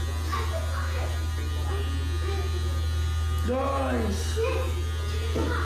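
Electric hair clippers running with a steady low hum. A short voice sounds briefly about three and a half seconds in.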